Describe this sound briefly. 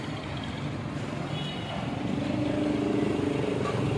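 Massey Ferguson 240 tractor's three-cylinder diesel engine running under load as it pulls a loaded trolley.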